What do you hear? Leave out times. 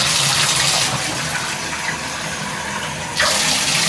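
Water running into a bathtub from the tap while a wet dog is washed in it.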